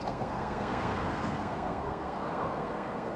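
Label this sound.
vehicle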